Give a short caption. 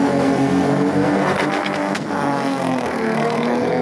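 Two drag cars, a turbodiesel VW Lupo on nitrous and a BMW E30, launching off the line and revving hard through the gears.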